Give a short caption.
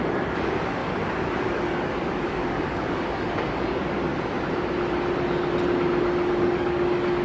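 Jet engines of a Boeing 747-400 freighter on final approach: a steady rushing engine noise that grows slightly louder as the aircraft nears, with a steady hum throughout.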